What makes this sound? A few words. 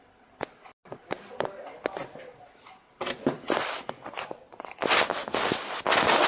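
rustling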